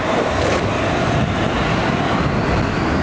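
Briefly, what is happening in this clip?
Snow tube sliding fast down a snow-tubing lane, heard from a camera on the tube: a loud, steady rumbling scrape of the tube over packed snow with wind on the microphone.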